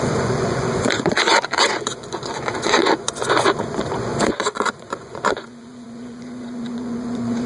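Handling noise of plastic and small parts: a run of sharp clicks, crackles and scrapes starting about half a second in, then a steady low hum for about two seconds near the end.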